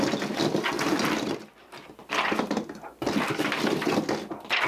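Christmas ornament balls tipped out of a bag into a cardboard box, clattering against each other and the cardboard, with two short pauses near the middle.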